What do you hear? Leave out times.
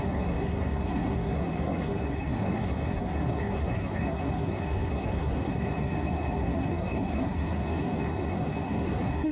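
Diesel locomotive engines running with a deep steady hum.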